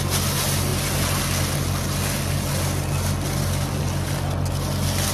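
Steady low hum and hiss of running bakery machinery, with light rustling of a plastic bag being handled.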